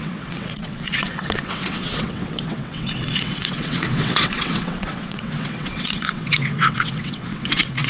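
Fishing pliers clicking and scraping on a hook in a largemouth bass's mouth as it is unhooked: scattered small sharp clicks and crackles, with one louder click about half a second in.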